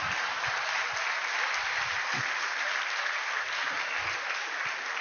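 Large seated audience applauding steadily, many hands clapping at once.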